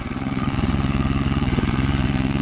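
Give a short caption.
The 14 hp gas engine of a Woodland Mills HM126 portable sawmill running steadily.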